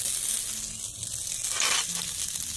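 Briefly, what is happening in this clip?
Scrambled egg with onion and green chilli sizzling in an aluminium kadai, with a slotted steel spatula scraping and knocking against the pan several times.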